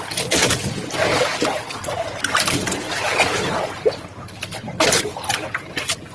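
Spoons clinking and scraping on plates during a meal, over a steady wash of water lapping against a small boat's hull.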